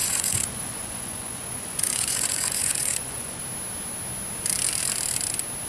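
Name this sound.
fishing reel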